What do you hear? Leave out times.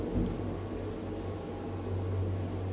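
1991 KONE hydraulic elevator rising.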